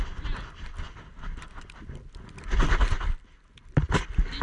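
A Siberian Husky puppy moving about in snow, heard through a camera worn on its back: irregular knocks and rustling from its steps and the jostled camera. There is a loud stretch about three seconds in, a brief lull, then a run of sharp knocks near the end.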